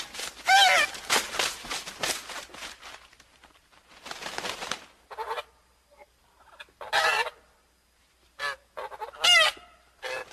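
Goose honking in a string of separate calls, the loudest about half a second in and again about two-thirds through, with softer honks between.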